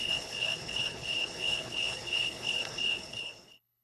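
Crickets chirping: a steady run of short, high, even chirps, about four a second, fading out just before the end.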